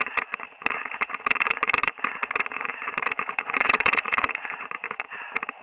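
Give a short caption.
Mountain bike riding over dirt singletrack, heard through a rider- or bike-mounted camera: continuous rattling and rushing noise with frequent small knocks from bumps in the trail, easing briefly a couple of times.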